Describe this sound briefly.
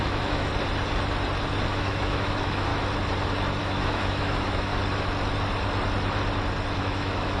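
Motorcycle on the move at a steady speed: an engine hum held at one pitch under a constant rush of noise, with no change in pace.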